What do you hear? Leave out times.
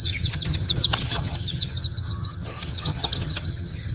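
Chicks peeping without pause.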